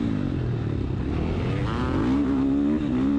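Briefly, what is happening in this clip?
Motocross dirt-bike engines racing on a track, revving up and falling off over and over as the riders work through the gears, with more than one bike heard at times.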